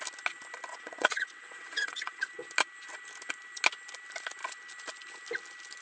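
Wrapping paper rustling and crinkling in small irregular crackles as it is folded and creased around a gift.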